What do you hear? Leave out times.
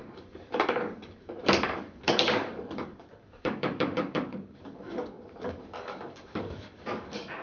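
Foosball table in play: the ball is struck and passed by the rod-mounted players, and the rods clack against the table. Irregular sharp knocks and rattles come in quick clusters, some much louder than others.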